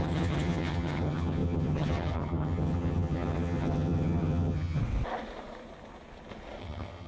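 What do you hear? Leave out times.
Wind buffeting the microphone of a camera carried on a mountain bike riding fast downhill, mixed with tyre rumble and many rattles and knocks from the bike over rough ground.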